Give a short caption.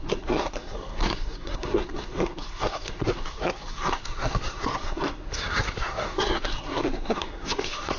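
Biting and chewing a slab of powder-coated refrozen ice: dense, irregular crunching and crackling.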